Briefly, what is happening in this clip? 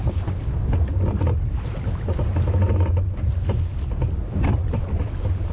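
Wind buffeting the microphone over the wash and slap of choppy sea water against a small wooden dugout canoe as it is paddled along, with a few sharp knocks.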